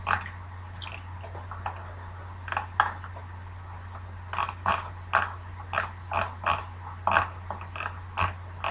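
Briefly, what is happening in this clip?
Computer keyboard keys being pressed.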